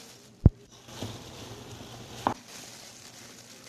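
Disposable plastic gloves crinkling as a cardboard phone box is handled, picked up and turned over, with a sharp tap just over half a second in and a softer knock about two and a half seconds in.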